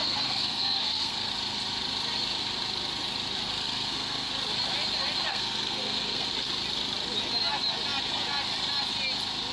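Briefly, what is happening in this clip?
A steady engine hum runs under the chatter of a crowd.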